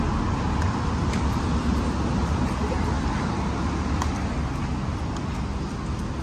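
Steady outdoor street background noise, a low hum of passing traffic, with a few faint ticks.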